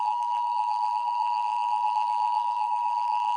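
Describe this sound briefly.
Emergency Alert System broadcast signals.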